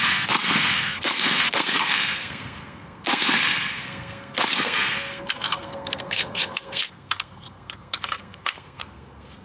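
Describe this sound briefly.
Rifle gunfire: a series of shots at irregular spacing.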